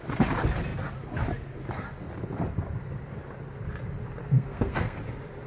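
Jeep Wrangler Unlimited Rubicon's engine running at low revs as it crawls over rocks, with scattered knocks and scrapes of the vehicle working over the stones.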